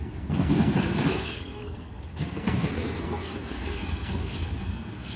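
Loaded covered hopper cars of a freight train rolling past, their steel wheels rumbling and clattering over the rail joints, with louder surges about a half and two and a half seconds in as wheel sets go by and a faint high wheel squeal. The last car passes and the train draws away.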